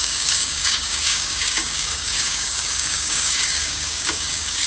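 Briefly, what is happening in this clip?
Salt codfish with softened onions and sweet peppers sizzling in olive oil in a stainless steel sauté pan, stirred with a slotted spoon that scrapes and clicks against the pan now and then.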